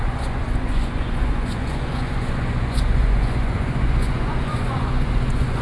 Liaoning St., Taipei City - In the Street
walking In the Street, Traffic Sound, Motorcycle Sound, Pedestrians on the road, Birds singing, Binaural recordings, Zoom H4n+ Soundman OKM II